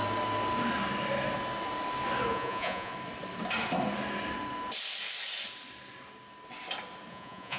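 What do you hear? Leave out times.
Cincinnati Arrow 500 CNC vertical machining centre running, a steady high whine over a hiss as its axes traverse.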